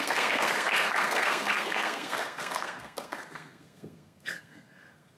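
Audience applauding, the clapping fading out about three seconds in.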